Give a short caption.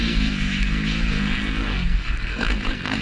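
Honda 250 motocross bike's engine revving up and down as the rider works through the throttle and gears around the track, with wind rumble on the bike-mounted microphone.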